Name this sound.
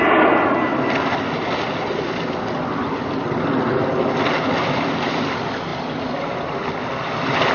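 engine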